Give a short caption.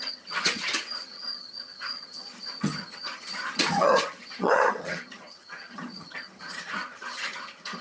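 Dogs play-fighting, with scuffling and low vocal noises throughout and three louder barks.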